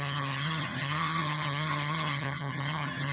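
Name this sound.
chainsaw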